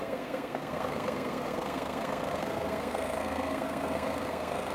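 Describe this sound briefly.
A 1999 Scania CN113CLL city bus under way, heard from inside the passenger cabin: the 11-litre diesel engine running steadily with vibration and body rattle, its note shifting in pitch several times as the bus changes speed.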